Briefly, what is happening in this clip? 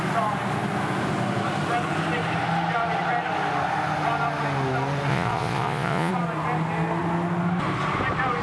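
Several banger racing cars' engines revving hard at once, their notes rising and falling as they race round the oval, with tyre noise.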